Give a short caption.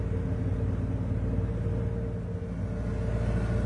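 Yanmar YM351A tractor's diesel engine running steadily under load as it pulls a rotary tiller through wet paddy mud.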